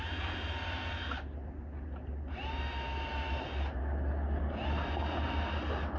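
Cordless drill with a self-centering hinge bit drilling pilot holes for hinge screws in a soft alder cabinet door: three short runs of about a second and a half each. The motor whine rises in pitch at the start of each run, then holds steady. A steady low hum sits underneath.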